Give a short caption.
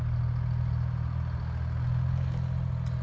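Link-Belt LS-78 crawler crane's engine running steadily at idle, cutting in suddenly.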